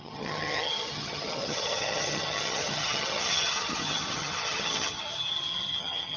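Circular saw on an aluminium guide rail cutting lengthwise through a thick walnut live-edge slab. The cut comes up over the first second and then runs steadily.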